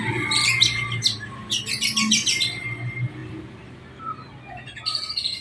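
Small birds chirping in short bursts: a few chirps about half a second in, a quick run of chirps around one and a half to two and a half seconds in, and another cluster near the end, over a faint low background hum.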